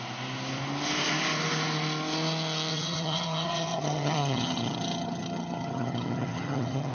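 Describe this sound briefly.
Volvo 240 rally car driven hard on gravel: the engine runs at high revs and climbs slightly as it comes past, with gravel hissing from the tyres.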